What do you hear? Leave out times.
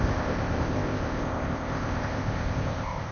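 Steady hum of road traffic heard as city ambience.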